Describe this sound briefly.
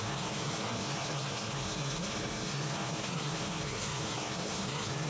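Steady rain, an even patter of many drops.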